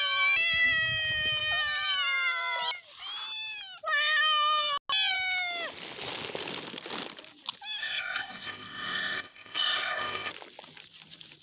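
Several young domestic cats meowing loudly and insistently, begging for food. One long, drawn-out meow is followed by a string of shorter meows from different cats.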